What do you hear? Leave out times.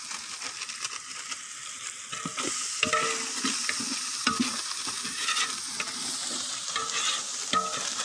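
Onion-tomato biriyani masala sizzling in oil in a large metal pot.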